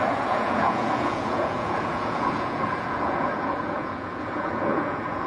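Steady jet engine noise from an F/A-18 Hornet fighter flying past, easing off slightly toward the end.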